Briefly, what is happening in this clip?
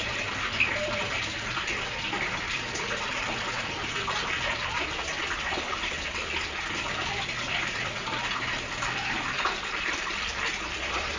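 Water running steadily from a tap into a large plastic drum, an even hiss with a few faint ticks.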